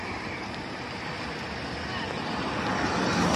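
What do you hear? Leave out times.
A car driving through a flooded street.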